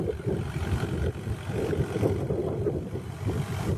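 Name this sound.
tractor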